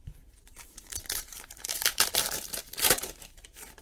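A foil trading-card pack wrapper being torn open and crinkled: a run of crackly rips starting about half a second in, the sharpest around two and three seconds.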